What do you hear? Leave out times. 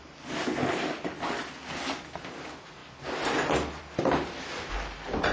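High-heeled shoes knocking on a hard wooden floor in uneven steps.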